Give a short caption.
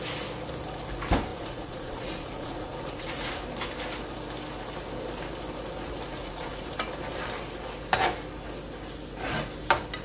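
A spoon stirring simmering taco meat in a pan: irregular sharp clinks and scrapes against the pan over a steady low sizzle.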